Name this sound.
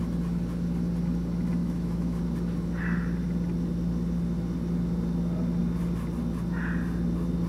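hum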